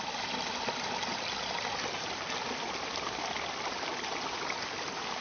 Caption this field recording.
A stream in Shubie Park in late summer.